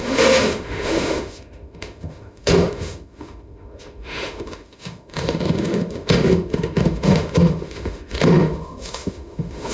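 A knife slitting packing tape on a cardboard box, with scratchy rasps and quick clicks and knocks as the blade drags along the seam and the cardboard flaps are worked loose. The loudest sharp knock comes about three-quarters of the way through.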